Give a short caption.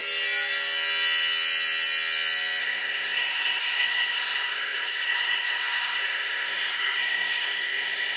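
Water-cooled stone bridge saw, its diamond blade cutting a strip of granite: a steady motor whine with a harsh grinding hiss.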